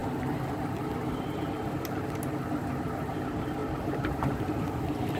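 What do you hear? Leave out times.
A steady low mechanical hum, like an engine running, with a few faint clicks from a door latch being worked by hand.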